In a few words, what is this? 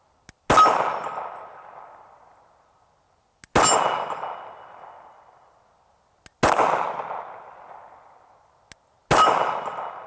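gunshot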